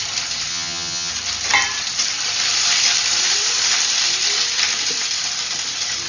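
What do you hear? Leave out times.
Chopped vegetables frying in hot oil in a kadhai, a steady sizzle, with a few light clinks.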